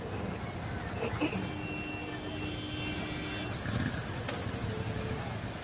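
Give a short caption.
Royal Enfield Shotgun 650 parallel-twin engines idling in stopped traffic, with a steady low rumble.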